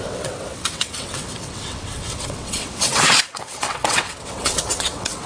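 Scattered light clicks, taps and scrapes of hand work on a glued joint held in metal clamps, with a thin wooden stick scraping off squeezed-out wood glue. The sounds come thickest a little past the middle.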